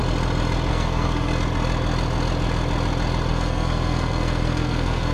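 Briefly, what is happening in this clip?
John Deere 4640 tractor's six-cylinder diesel engine idling steadily, heard from inside the cab.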